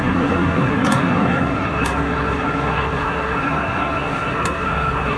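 A steady machine hum with a held whine running through it, part of the lower hum dropping out about one and a half seconds in. A few light clicks sound over it.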